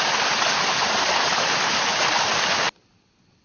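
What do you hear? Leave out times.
Small waterfall splashing over rocks into a pool.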